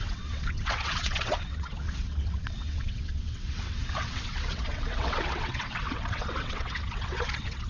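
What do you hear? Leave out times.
Water splashing and trickling in irregular bursts over a steady low rumble.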